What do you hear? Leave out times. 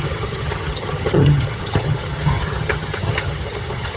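Tugun, small Siberian whitefish, sizzling as they fry in oil in a frying pan, with the fish ready to come out.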